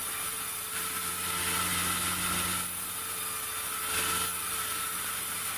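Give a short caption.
Vertical log band saw running and cutting through a pulai log: a steady hum and high whine under the rasp of the blade in the wood. The cutting noise grows louder for long stretches and eases in between.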